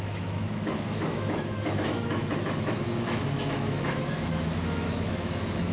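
Heavy diesel engine running steadily under frequent metallic rattles and clanks.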